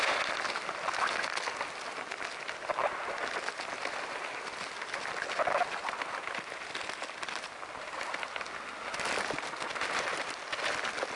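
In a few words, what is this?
footsteps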